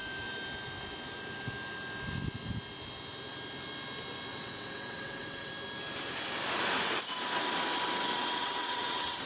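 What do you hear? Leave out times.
Hydraulic pump of a ute tipper kit whining steadily as it raises a tray loaded with soil, its pitch rising slowly.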